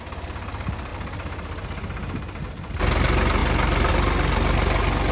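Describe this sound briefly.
Sonalika Mileage Master 39 tractor's diesel engine running as the tractor works through wet mud, with a rapid knocking pulse.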